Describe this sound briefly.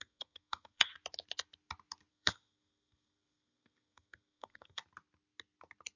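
Fast typing on a computer keyboard.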